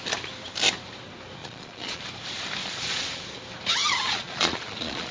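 Nylon tent fabric rustling and flapping as the inner tent's door panel is handled, with a few sharp clicks. About three and a half seconds in comes a short, rising-and-falling animal call.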